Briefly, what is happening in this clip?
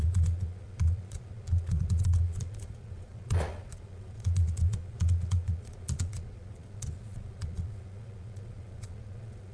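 Computer keyboard typing in bursts of rapid keystrokes with short pauses in between.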